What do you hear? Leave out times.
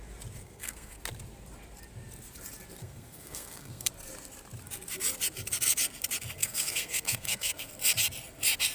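Hand work at the valves of an Isuzu 4BA1 diesel's removed cylinder head: a few light clicks.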